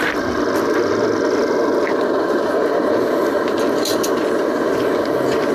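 Steady rushing noise with a few faint clicks and scrapes of a spoon in a pot of cooked quinoa as it is eaten.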